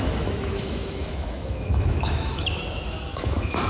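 Badminton hall play: sharp racket hits on shuttlecocks a second or two apart, with rubber-soled court shoes squeaking and feet thumping on the wooden court floor.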